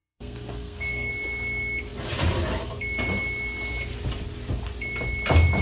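Kitchen oven timer beeping: three long, even beeps of about a second each, two seconds apart, the signal that the bake time is up. The beeps sound over a steady low hum, with a knock near the end.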